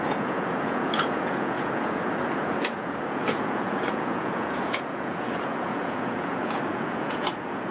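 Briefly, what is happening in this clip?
Steady in-flight cabin noise of an Airbus A380 airliner at cruise, an even rush with scattered small clicks and knocks of things being handled.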